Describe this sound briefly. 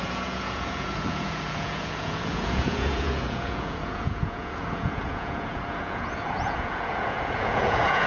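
Keio Line electric train passing a level crossing: a rumble builds as it approaches.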